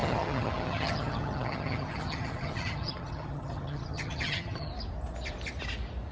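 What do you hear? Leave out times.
A motor vehicle passes over a steady low traffic rumble.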